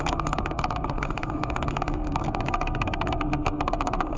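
Vehicle cruising on a highway, heard from inside the cabin: steady road and engine noise with a constant hum, overlaid by a dense crackle of small clicks.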